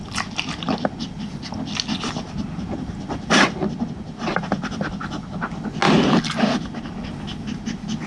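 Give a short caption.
A Siberian husky nosing at a plastic Trixie Activity Flip Board puzzle toy, knocking its cones and covers in a few sharp, scattered clicks and knocks, with soft chewing of treats between them.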